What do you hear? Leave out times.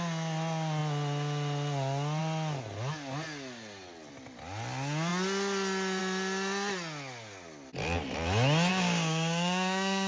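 Chainsaw running and cutting into wood, its engine pitch sagging under load and rising again as it is revved.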